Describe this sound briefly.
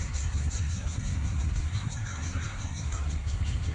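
Insects trilling.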